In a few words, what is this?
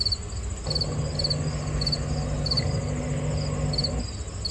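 crickets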